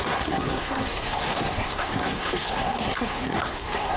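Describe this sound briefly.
Warthogs grunting and snorting at close range, with a few short high squeaks mixed in.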